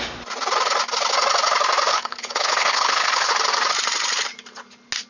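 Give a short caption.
Japanese double-edged pull saw cutting a piece of wood in a miter box, with steady rasping strokes of the blade through the wood.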